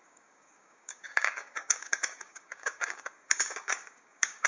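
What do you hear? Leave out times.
Sharp metallic clicks and clinks of a hex key and the steel body of a large ASSA padlock being handled, as the Allen key is fitted into a recessed screw to take the lock apart.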